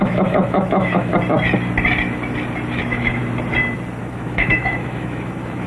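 Steel mason's trowel tapping a brick into its mortar bed: a quick run of about a dozen sharp taps in the first two seconds, then fainter clinks and scrapes of the trowel on brick and mortar.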